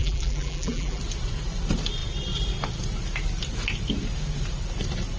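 Semolina patties shallow-frying in oil in a pan, the oil sizzling faintly, with scattered sharp pops and clicks.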